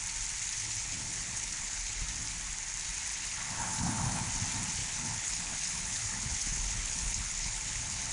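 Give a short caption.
Heavy thunderstorm rain falling in a steady hiss.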